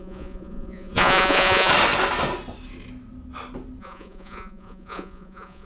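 A sudden loud crash about a second in, dying away over about a second, followed by scattered faint knocks and clicks over a low steady hum.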